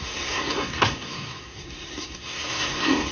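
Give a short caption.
Wet Ajax powder paste squished and kneaded by gloved hands.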